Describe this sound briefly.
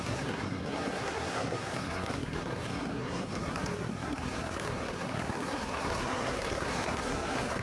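Vintage Menck M40 cable excavator with a backhoe bucket at work, its engine running steadily while the boom raises and swings. A couple of sharp knocks come late on.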